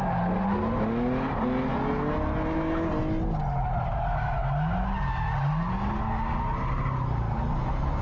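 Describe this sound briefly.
Drift car engine revving up and down again and again, with its tyres squealing as it slides.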